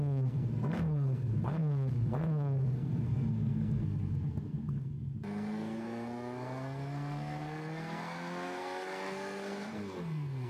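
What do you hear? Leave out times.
TVR Cerbera's naturally aspirated flat-plane V8, first blipped in short revs while standing still.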